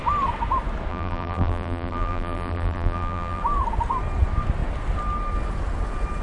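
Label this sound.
bird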